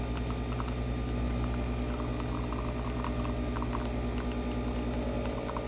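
Capsule coffee machine brewing: a steady motor hum with a light crackle as coffee streams into a stainless steel cup.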